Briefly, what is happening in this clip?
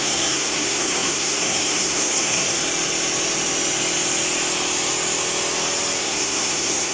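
Glassworking bench torch burning with a steady, even hiss while glass tubing is worked in its flame.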